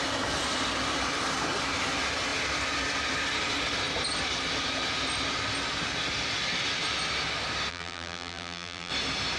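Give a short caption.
Great Western steam railmotor No. 93 with its auto-trailer running slowly past. Its wheels click over the rail joints, with a few brief squeals, and the steam engine's exhaust hisses.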